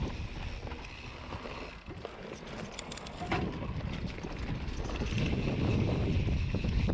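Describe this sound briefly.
Santa Cruz Hightower mountain bike riding down a dirt forest trail: wind rushing over the microphone and tyres rolling on the dirt, with scattered knocks and rattles from the bike over bumps.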